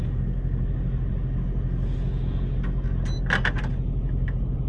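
Semi truck's diesel engine running steadily, a low even rumble heard inside the cab. Over it, a few clicks and rustles of things being handled, the loudest cluster a little past halfway.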